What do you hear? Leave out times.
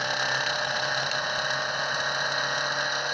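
Formula 1600 single-seater race car's engine running hard at high revs, recorded onboard, with a steady rush of wind and road noise.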